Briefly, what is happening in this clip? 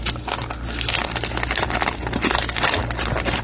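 Paper wrapper of a 1992-93 O-Pee-Chee hockey card pack crinkling and tearing as it is peeled open by hand.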